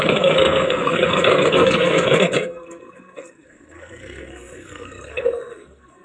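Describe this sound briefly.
Sonalika tractor's engine working hard as its rear-mounted post-hole auger bores into sandy soil.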